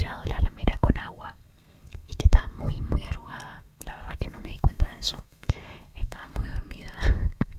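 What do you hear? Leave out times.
Whispered speech, delivered close to the microphone in runs with short pauses, with many small clicks throughout.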